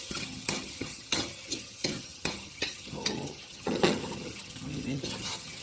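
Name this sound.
spatula stirring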